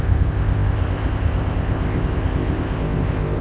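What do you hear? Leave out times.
Steady rumble and tyre hiss of road traffic going by.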